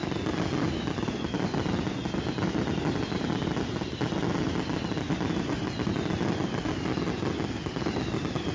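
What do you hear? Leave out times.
Night mascletà fireworks barrage: a dense, continuous rumble of bangs and crackling.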